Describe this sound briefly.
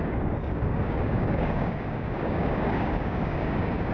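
Steady rush of wind and road noise from a moving vehicle, caught by a vehicle-mounted camera, with no distinct engine note.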